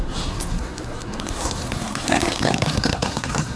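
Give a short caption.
Scissors snipping and cutting through bubble-wrap packaging around a cardboard box, with crinkling plastic and many small sharp clicks and crackles.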